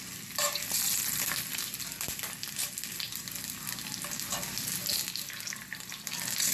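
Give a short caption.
Pork belly chunks searing in hot oil in a cast-iron skillet, with a steady sizzle.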